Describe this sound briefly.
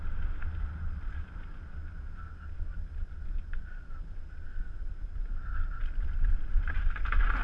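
Helmet-camera audio of a mountain bike riding fast down forest singletrack: wind buffeting the microphone over tyres rolling on dirt and roots, with scattered rattles from the bike.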